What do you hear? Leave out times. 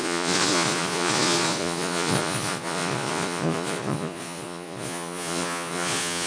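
Automatic car wash heard from inside the car: water spraying and scrubbing against the windshield and body.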